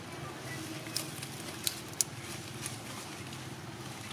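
A few short, sharp crackles of dry leaves as macaques move over and handle them, over a steady low background hum.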